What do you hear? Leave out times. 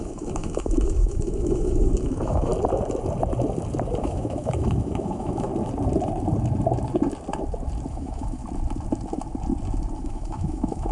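Underwater sound of small rocks rolling across the sea floor as the current and tide surge move them: a dense crackle of many tiny clicks over a low rumble.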